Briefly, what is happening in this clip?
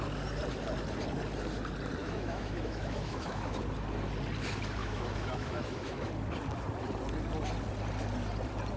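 A motorboat engine running at a steady low drone, with the washy noise of water and open air around it.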